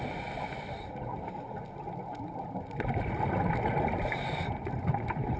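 Scuba diver's regulator breathing underwater, heard through a GoPro housing: a steady muffled rumble with bubbling exhalations that come and go, louder at the start, again from about two and a half seconds in to nearly five, and at the very end.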